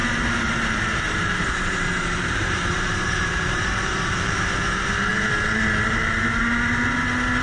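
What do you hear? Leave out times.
BMW S1000RR's inline-four engine running at road speed, its note slowly rising and falling a few times as the throttle changes, under heavy wind rumble on the bike-mounted microphone.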